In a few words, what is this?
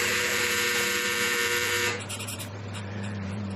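electrical buzz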